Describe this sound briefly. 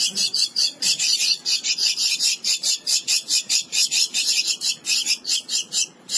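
Javan myna nestling begging for food.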